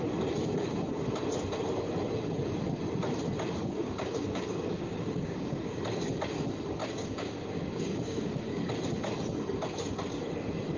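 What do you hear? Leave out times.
Garib Rath express coaches passing close by at speed.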